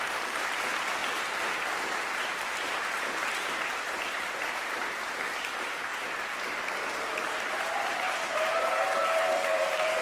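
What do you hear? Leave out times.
Concert-hall audience applauding at the close of a woodwind quintet piece.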